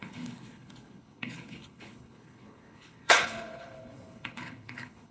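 Small kitchen knife knocking and scraping on a wooden chopping block while onions are peeled, a few separate knocks with one louder clack about three seconds in that rings on briefly.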